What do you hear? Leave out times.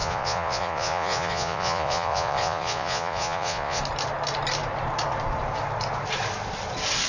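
A ratchet wrench clicking in quick, even strokes at the centre hub of a chicken plucker's plate, after a few sharp metal knocks.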